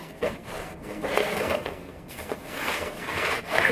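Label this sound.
scraping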